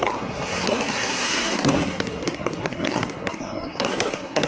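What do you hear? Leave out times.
Evolution Fireworks Cannonade, a 30-shot consumer firework cake with 30 mm tubes, firing shot after shot of mines and colour peony bursts. It sounds as a dense, irregular succession of sharp bangs and launch thumps that runs without a break.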